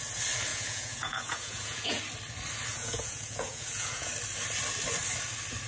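Mutton pieces frying in masala in a stainless steel pot while a steel slotted spoon stirs them: a steady sizzle with the spoon clinking against the pot a few times.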